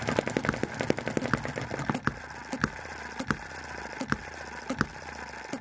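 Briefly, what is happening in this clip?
Microcosm/OKMO model hit-and-miss petrol engines running.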